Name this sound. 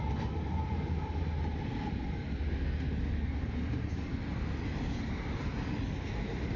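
freight train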